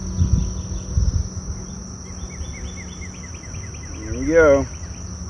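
Outdoor ambience beside an open beehive: a steady high insect trill and low wind rumble on the microphone. A quick run of short falling chirps comes about two seconds in. About four seconds in there is a louder, wavering pitched call that lasts about half a second.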